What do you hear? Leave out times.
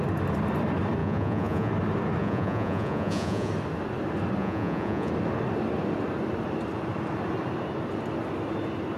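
Boeing 757-200 freighter's twin Pratt & Whitney PW2040 turbofans at takeoff power, a steady broad roar that slowly fades as the aircraft climbs away.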